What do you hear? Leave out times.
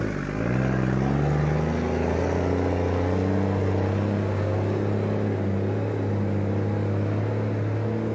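Heavy diesel truck engine running.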